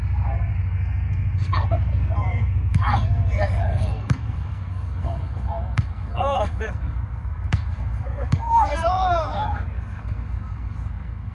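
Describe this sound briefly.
Volleyball being struck during a rally: a string of about nine sharp slaps of hands and forearms on the ball.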